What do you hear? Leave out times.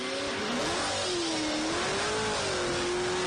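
A car engine revving hard under a loud rush of noise, its pitch swinging up and down.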